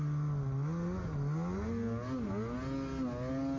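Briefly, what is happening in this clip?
Snowmobile engine revving hard, its pitch climbing and wavering as the sled pushes through deep powder.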